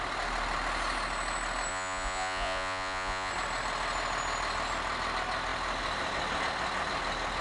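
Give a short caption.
Big Brute self-propelled crop sprayer running steadily as it is driven out, its engine loud throughout.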